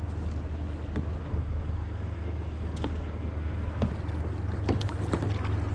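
Steady low wind rumble on the microphone, with a few scattered light clicks and knocks.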